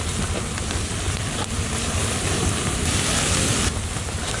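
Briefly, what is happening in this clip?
Whole chickens sizzling on a wire grill over glowing charcoal: a steady hiss with scattered sharp crackles.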